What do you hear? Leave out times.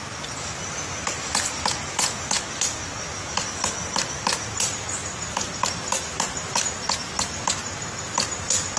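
Pileated woodpecker excavating a hole in a tree trunk: sharp, irregular blows of its bill chiselling into the wood, coming in quick clusters with short pauses.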